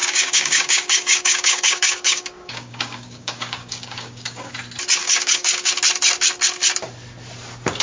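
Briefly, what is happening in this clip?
Scattered clicks and light metallic knocks from handling nuts and a socket wrench on a Toyota Prius hybrid battery's bus-bar plate.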